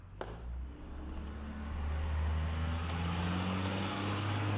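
A motor vehicle's engine running steadily, a low hum that grows louder over the first two seconds, with a sharp click about half a second in.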